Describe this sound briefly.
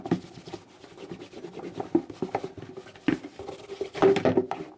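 A wet cloth scrubbing a yellowed plastic Mitsubishi coolant reservoir by hand in a plastic basin: irregular rubbing and scraping, with a few louder knocks.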